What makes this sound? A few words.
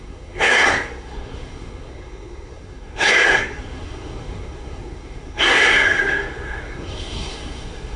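breathing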